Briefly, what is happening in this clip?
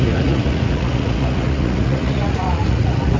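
A car engine idling steadily close by, with scattered voices of a crowd over it.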